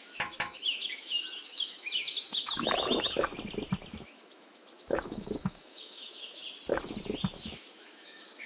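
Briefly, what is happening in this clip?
Birds chirping high in the background, with about six short bursts of many small clicks and taps as gel water beads are scooped and poured from a small metal cup into a plastic pond basin.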